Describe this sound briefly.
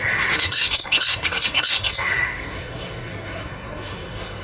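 Zebra finches calling in their cage: a few separate nasal calls.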